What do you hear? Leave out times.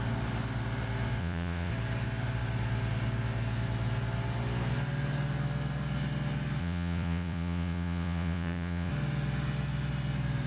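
Light aircraft's propeller engine running on the ground before take-off, heard loudly from inside the cockpit.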